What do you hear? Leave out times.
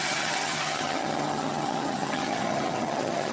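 Boiler blowdown on a wood-fired Baldwin steam locomotive: steam and boiling water blasting out of the blowdown valve in a continuous loud rushing hiss, purging sediment from the boiler.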